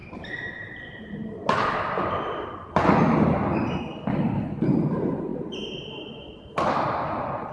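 Badminton rackets striking a shuttlecock in a doubles rally: about five sharp hits spaced one to two seconds apart, each ringing on in the hall's echo. Short high squeaks of shoes on the court floor come between the shots.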